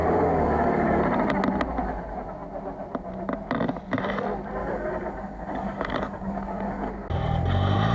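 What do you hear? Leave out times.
Off-road 4x4 engines under load.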